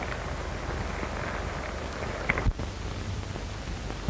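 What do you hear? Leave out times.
Horses' hoofbeats on dry ground.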